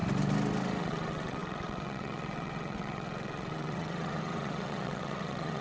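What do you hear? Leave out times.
Westinghouse iGen4500 inverter generator starting on its electric starter and catching at once.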